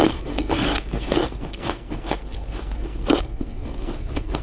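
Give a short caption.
Biting and chewing hard freezer ice coated in buckwheat flour: sharp crunches and cracking with a steady run of small crackles between bites.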